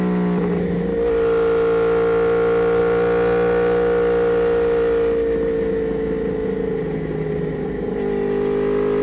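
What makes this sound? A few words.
motorcycle exhaust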